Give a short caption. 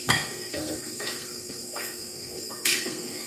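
Plates, spoons and a serving pot clinking now and then as people eat at a table: a few scattered sharp clicks.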